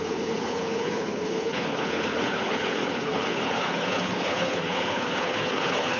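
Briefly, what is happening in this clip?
A motor running steadily under heavy load at a near-constant, slightly wavering pitch.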